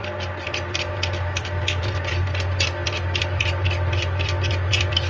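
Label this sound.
vegetable peeler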